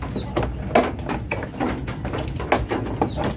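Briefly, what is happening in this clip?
Plastic clicks and knocks from a Honda Supra GTR150's headlight cowling being unclipped and handled.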